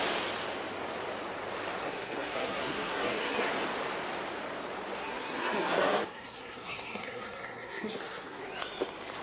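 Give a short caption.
Surf washing in and breaking, swelling and easing in three waves.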